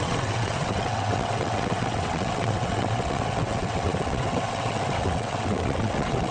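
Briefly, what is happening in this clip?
1963 Fordson Super Dexta tractor's three-cylinder diesel engine running steadily while driving along the road, heard from the driver's seat close to the upright exhaust stack.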